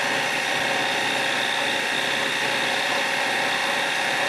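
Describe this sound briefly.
Vertical milling machine running steadily, an end mill under flood coolant cutting a hex flat on a bolt head held in a collet block: a steady whine with cutting noise.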